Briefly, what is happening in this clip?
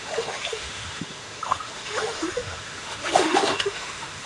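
Shallow stream water splashing and sloshing as a hand net and hands are worked through it, in several short irregular bursts.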